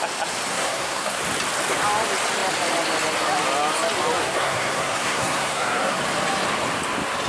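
A steady rush of churning whitewater around a river-rapids ride raft, with riders' voices faint in the background.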